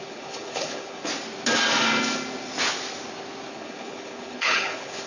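Kitchenware clatter: a ceramic ramekin knocked and set down on hard kitchen surfaces, two sharp knocks about three seconds apart. The first is the louder, with a short rattle and ring; the second is followed by a few light ticks.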